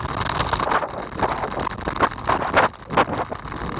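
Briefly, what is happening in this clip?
Wind buffeting the microphone of a scooter rider on the move, over a low rumble from the ride.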